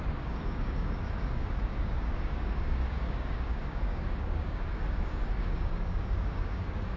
After the demolition of the idle community, Formerly from the Chinese army moved to Taiwans residence, The sound of the plane, Binaural recordings, Sony PCM D100+ Soundman OKM II
East District, Hsinchu City, Taiwan